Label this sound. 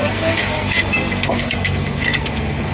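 hand tools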